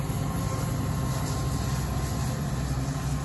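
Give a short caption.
Norfolk Southern diesel freight locomotives passing, their engines running with a steady, loud low drone.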